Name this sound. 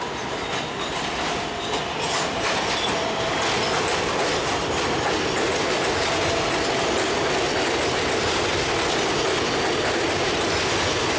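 subway train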